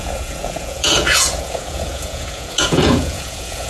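Metal spoon scraping and clinking as chicken curry is scooped up and spooned into a tender coconut: a couple of short scrapes about a second in and another near three seconds, over a faint low hum.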